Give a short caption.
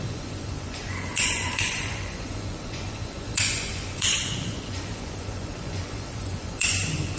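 Handheld infrared thermometer beeping.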